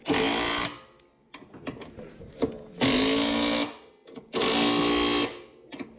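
Makita 18 V cordless driver running in four bursts of about a second each, the last one short, as it drives home the bolts that fasten a tracked snowblower's handlebar.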